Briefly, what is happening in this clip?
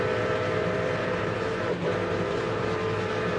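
Steam whistle of the 4-8-4 coal-fired locomotive #2101, a Reading T-1, sounding long blasts of several notes at once over the rumble of the running train. It slides up to pitch as it opens and dips and breaks a few times before it stops.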